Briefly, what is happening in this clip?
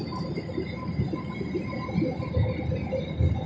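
Jet airliner cabin noise in flight: a steady drone of engines and rushing air, with a few faint steady whines over it.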